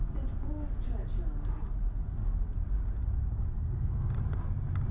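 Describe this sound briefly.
A double-decker bus's diesel engine running, heard from inside on the upper deck: a steady low rumble that swells and eases as the bus pulls along and slows.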